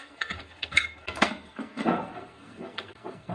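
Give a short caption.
Aluminium pressure cooker handled: its whistle weight is lifted off the vent and the lid worked open, giving a string of light metallic clinks, taps and scrapes.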